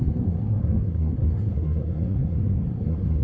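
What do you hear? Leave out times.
Steady low rumble of jet engines and airflow inside the cabin of an Airbus A321-232 with IAE V2500 engines, climbing out after takeoff with flaps extended.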